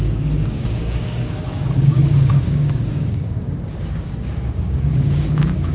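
Hands squishing and crumbling wet grainy sand-cement in water in a plastic basin, heard mostly as a low sloshing rumble that swells and fades, with a few faint gritty clicks.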